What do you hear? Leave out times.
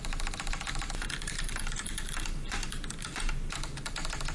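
Continuous fast typing on a KBD8X MKII mechanical keyboard in a full polycarbonate case, with brass plate, Gateron Yellow linear switches and GMK keycaps: a dense, unbroken run of keystroke clacks. The polycarbonate case gives a lower-pitched, hollow sound.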